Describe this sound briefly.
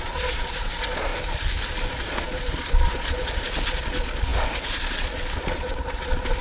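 Mountain bike tyres rolling over dry fallen leaves on a dirt trail, with a steady crackle and rustle of leaves. A few hard thumps come as the bike jolts over bumps and roots.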